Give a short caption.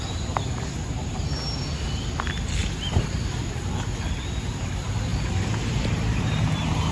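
Roadside ambience: a low steady rumble with a few faint, short bird chirps.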